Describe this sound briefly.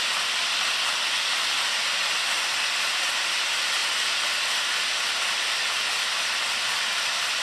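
HO scale model freight train rolling past on its track, the metal wheels on the rails making a steady hissing rolling noise.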